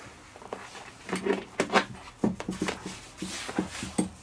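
Open metal chassis of a KOCOM KVR-AH800 CCTV recorder being handled and tipped on its side: a quick string of light knocks, clicks and rattles from the case, starting about a second in.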